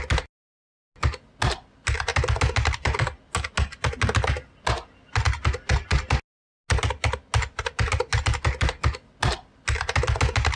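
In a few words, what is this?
keyboard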